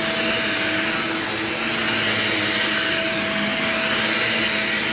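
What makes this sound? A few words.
vacuum cleaner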